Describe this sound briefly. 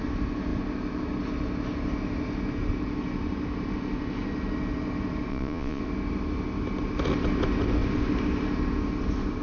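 Standing electric locomotive running at rest, its equipment giving a steady, even hum.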